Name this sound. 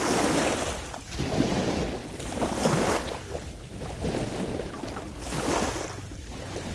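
sea waves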